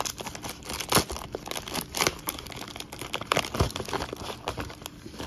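A padded bubble mailer being torn open and handled, crinkling and tearing in irregular crackles with a few louder rips.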